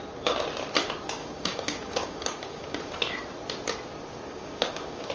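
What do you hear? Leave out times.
Irregular small clicks, crackles and rustling of hands pulling apart a tangle of rooted hoya cuttings and their potting medium.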